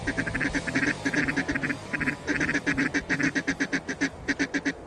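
Ducks quacking in fast runs of short, repeated notes, many a second, as the flock works over the decoy spread, with a short lull near the end.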